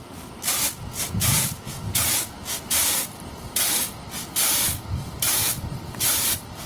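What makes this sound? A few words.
winnowing tray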